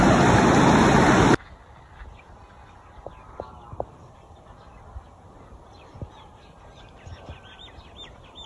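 Fast, muddy river rushing over stones, loud and steady, cutting off abruptly about one and a half seconds in. Then a quiet open field with faint, scattered bird chirps and a few soft clicks.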